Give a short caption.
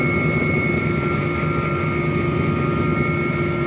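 Aircraft engine noise heard from inside the cabin: a steady, loud drone with constant high-pitched whining tones over a low rumble.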